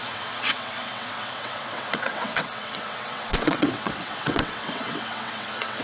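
Latch and door of a refrigerated truck body's freezer compartment clanking as the door is unlatched and swung open: several sharp knocks, the loudest in the middle, over a steady low hum.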